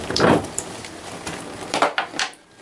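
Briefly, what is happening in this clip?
Small metal faucet parts clinking and clattering as they are handled.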